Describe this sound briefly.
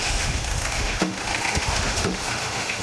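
Loader tractor's engine running steadily.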